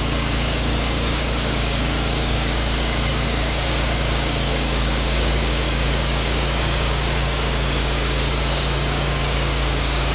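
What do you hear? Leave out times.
Wood-Mizer LT40 portable band sawmill sawing an ash log: the engine runs steadily under load while the band blade cuts through the wood.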